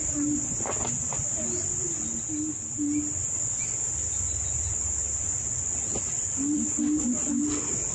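Steady high-pitched insect chorus, with two runs of short low notes, one at the start and one about six and a half seconds in, and a few brief rustles.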